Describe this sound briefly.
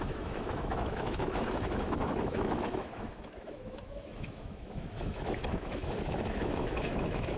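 Wind buffeting the camera microphone and the rattle and knocking of a Propain Ekano electric enduro mountain bike riding a rough dirt descent.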